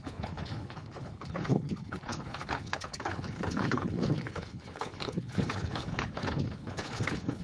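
Footsteps and a pushed bicycle on a bamboo footbridge: irregular hollow knocks and clattering from the loose bamboo poles of the deck.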